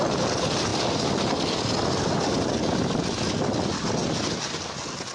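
Wind buffeting the microphone and the rush of a sled sliding fast over snow, a loud even noise that eases off near the end as the sled slows.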